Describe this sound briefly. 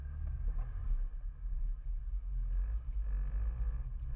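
Off-road vehicle engine working hard under load, with heavy rumble over the microphone.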